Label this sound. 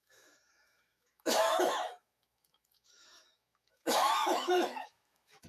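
cough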